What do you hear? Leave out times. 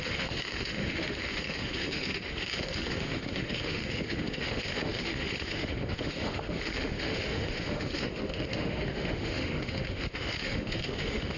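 Downhill mountain bike ridden fast down a dirt forest trail: a steady loud rumble of tyres on the ground and the bike rattling, mixed with wind buffeting the camera's microphone, with scattered faint clicks.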